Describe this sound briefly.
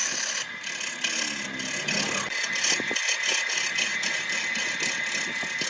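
Wood lathe spinning an areca palm trunk while a gouge cuts into it.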